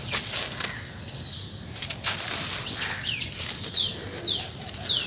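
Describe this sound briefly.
Dry sand-cement blocks crushed and crumbled in bare hands: dense gritty crackling and crunching, with loose sand and dust pattering down from the fingers.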